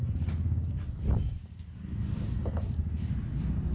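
An engine running steadily, briefly dipping in level about one and a half seconds in. A few short knocks and creaks come from the plastic bodywork being pulled on the motorcycle.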